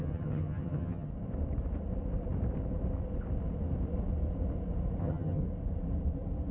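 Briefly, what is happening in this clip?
Steady rush of wind on a handlebar-mounted action camera's microphone as a bicycle descends at speed, with the rumble of tyres on asphalt and a few faint knocks from the road.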